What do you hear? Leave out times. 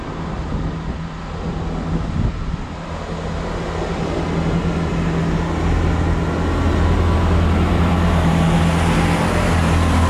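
A Great Western Railway diesel multiple unit running past along the platform, its underfloor diesel engines droning.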